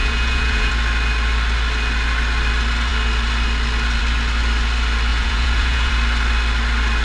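Pronar 82SA tractor's diesel engine running steadily in the field as heard inside the cab, pulling a seedbed cultivator with little strain. It is a constant low drone with no change in pitch.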